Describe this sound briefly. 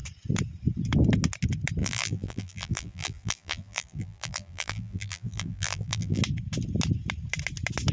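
Fire crackling with many sharp pops as zinc scrap from old batteries is burned off in a pot over a barrel fire.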